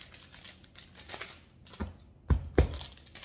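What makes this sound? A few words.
handling noise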